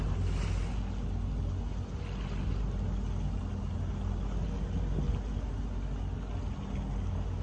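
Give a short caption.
Steady low boat engine hum, with wind rushing over the microphone.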